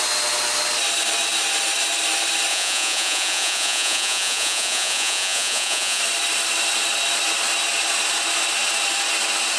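Cordless drill running steadily under load, its twist bit boring a small pilot hole into a steel bar; a steady motor whine that shifts slightly in pitch about half a second in.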